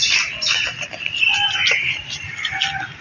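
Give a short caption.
Small birds chirping and calling, many short calls overlapping.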